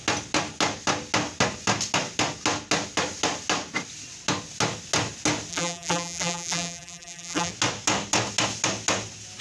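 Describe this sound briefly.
Hand hammer beating the rusted steel sill of a 1988 Toyota Corolla.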